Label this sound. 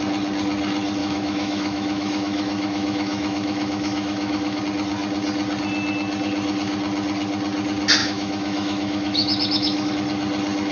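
chick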